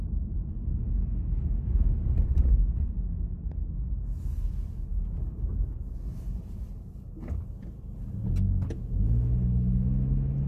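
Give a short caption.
Car driving slowly on an icy, slushy street, heard from inside the cabin: a steady low engine and road rumble.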